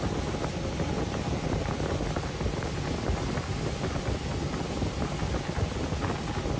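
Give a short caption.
Motorboat engine running steadily under way, with wind buffeting the microphone and water rushing past the hull. The engine's low hum is strongest in the first part.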